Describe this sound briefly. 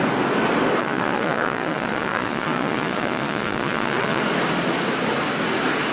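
Airbus A330-300 airliner with Pratt & Whitney PW4000 turbofans arriving to land.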